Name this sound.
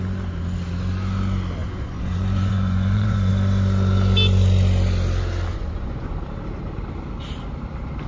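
truck engine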